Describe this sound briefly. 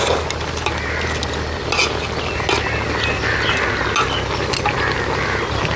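Metal ladle stirring chicken pieces in an aluminium cooking pot, with scraping and light clinks against the pot and its lid. Crows caw a few times.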